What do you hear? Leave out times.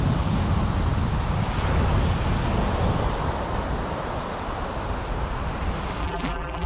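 Wind buffeting the microphone over the steady wash of ocean surf on a beach.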